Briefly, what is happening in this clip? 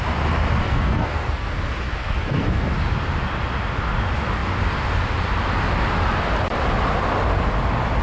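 Wind buffeting the microphone on a moving bicycle, with steady rumble from the road and passing traffic.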